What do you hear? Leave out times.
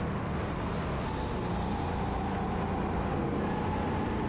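Racing go-kart running continuously at speed, its motor drone sagging and rising slowly in pitch as the kart brakes and accelerates through the corners.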